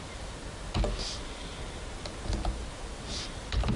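A few scattered computer keyboard keystrokes, sharp single clicks with gaps between them, the loudest about a second in and a quick pair near the end, as text is edited.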